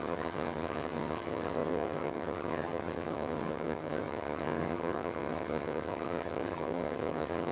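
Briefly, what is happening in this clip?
Steam-hauled 3'6" narrow-gauge passenger train heard from an open carriage window: a steady rolling rumble of wheels on the rails.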